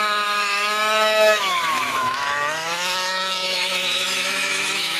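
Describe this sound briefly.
Two radio-controlled race trucks running laps on a dirt oval, their motors' buzzing pitch rising and falling over and over as they speed up on the straights and ease off for the turns, the two overlapping.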